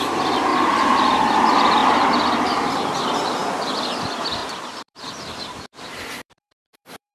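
Small birds chirping over the road noise of a passing vehicle, which swells up and fades away over a few seconds. In the last few seconds the sound cuts in and out in short gaps.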